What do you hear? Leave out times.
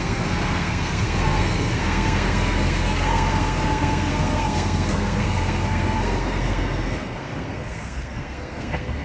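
A HOWO vacuum tank truck's diesel engine running steadily.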